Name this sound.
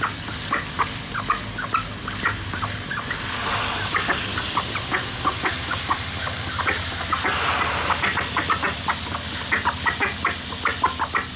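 duck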